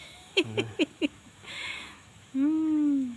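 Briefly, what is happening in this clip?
Wet kitten meowing while being bathed in a bucket of disinfectant water.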